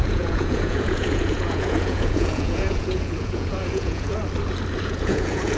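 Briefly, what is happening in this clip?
Small waves washing and splashing against the jetty rocks, with wind buffeting the microphone in a steady low rumble.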